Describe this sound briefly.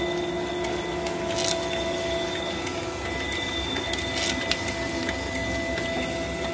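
Prototype insert-curing machine running: electric motors whine steadily as belts and rollers turn.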